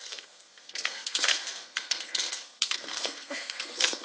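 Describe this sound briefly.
A dog nosing and mouthing a plastic Kong Wobbler puzzle toy, which knocks about with treats rattling inside, in irregular clatters and knocks.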